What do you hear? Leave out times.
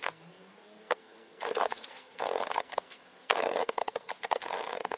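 Handling noise from assembling a laser engraver: braided cables, plastic connectors and cable clips rustle, scrape and click as they are fitted to the stepper motor and laser module. It comes in irregular short bursts.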